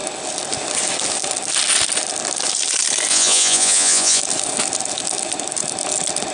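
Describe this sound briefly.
Small tinder fire of inner bark and dry leaves crackling while dry birch bark and kindling are laid onto it, the bark crinkling and rustling in bursts that come and go.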